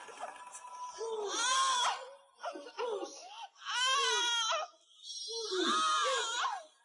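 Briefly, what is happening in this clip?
A woman wailing and crying out in a string of loud, high-pitched, arching cries, about six of them, with short breaks between.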